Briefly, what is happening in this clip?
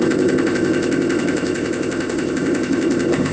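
EPS205 common rail injector test bench running a test: a steady machine hum from the bench's drive and high-pressure pump, with the injector firing in a fast, even ticking.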